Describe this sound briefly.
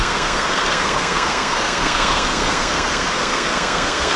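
Steady rush of a shallow, rocky trout stream flowing past.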